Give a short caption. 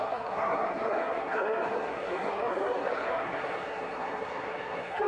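Dogs barking and yipping.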